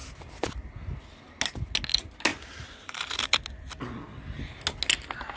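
Scattered light clicks and knocks at irregular intervals over a low rumble, typical of a handheld camera being handled.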